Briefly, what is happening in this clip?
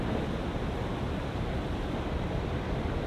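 Steady wind noise on the microphone over the wash of water and the running of a Jeanneau Leader 40 motor cruiser under way.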